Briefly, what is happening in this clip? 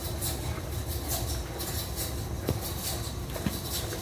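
Helical gears meshing and rolling bearings turning in an open two-stage gearbox as its input shaft is rotated by hand: a soft, irregular scratchy ticking.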